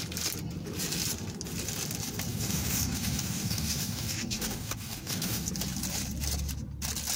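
Paper burger wrapper crinkling faintly as a Wendy's Double Stack cheeseburger is handled and unwrapped.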